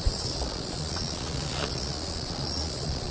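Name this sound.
insects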